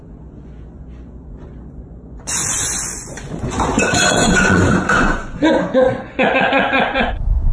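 A sudden crash and clatter of things, with clinking glass, being knocked over on a kitchen counter about two and a half seconds in, followed by a person's raised voice crying out.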